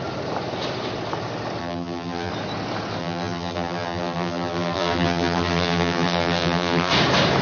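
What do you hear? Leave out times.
Red Ram 2500 pickup truck pulling a loaded flatbed trailer, driving slowly up a gravel drive and past. Its engine hum grows louder as it approaches.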